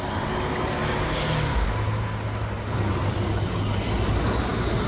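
Lamborghini Aventador's V12 engine running at low revs as the car rolls away slowly, its note shifting lower about two seconds in.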